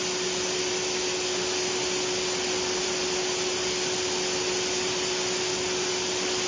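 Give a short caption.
Rolls-Royce Gem turboshaft engine from a Westland Lynx helicopter running at a steady speed: an even turbine rush and hiss with a constant low hum beneath it.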